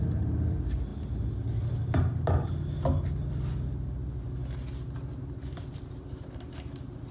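Handling of a shotgun cleaning rod as a paper towel is twisted onto its end: three light clicks about one and a half to two and a half seconds in, over a low steady hum that slowly fades.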